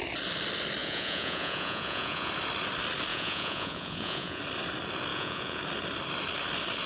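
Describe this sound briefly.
Antique Barthel gasoline blowtorch burning.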